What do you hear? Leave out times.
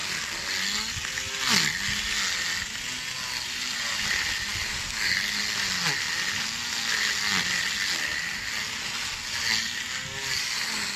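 Small electric grass trimmer with a head-mounted motor running while its cutting line trims grass along a curb edge.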